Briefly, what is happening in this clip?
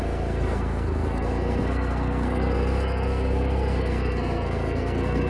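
Motorcycle engine under way, pulling away and accelerating.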